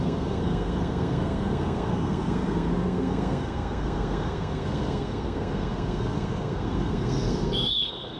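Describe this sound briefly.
Go-kart running at speed around a track, heard from on board: a steady loud rush of motor, tyre and wind noise.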